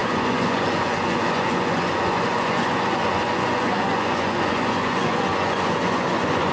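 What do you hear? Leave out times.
John Deere 7530 tractor's six-cylinder diesel running steadily under load as it pulls a Claas Quadrant 2100 square baler, the baler's drive and pickup running with it in one continuous mechanical din with a steady hum.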